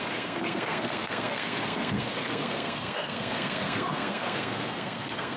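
Food frying in a hot wok: a steady sizzling hiss, broken by a few short clicks and a knock about two seconds in, as the wok is worked.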